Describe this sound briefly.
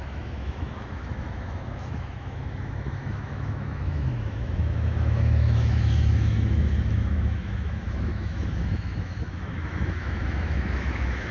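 Steady road traffic rumble.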